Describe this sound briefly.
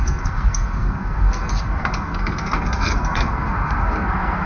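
Light metallic clicks and clinks of steering-wheel hub adapter parts being handled and fitted onto the steering column. The clicks are short and scattered over a low, steady background hum.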